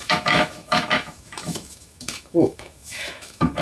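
A deck of oracle cards being handled and shuffled by hand, with a card drawn and laid down: a scatter of soft, short rustles and taps.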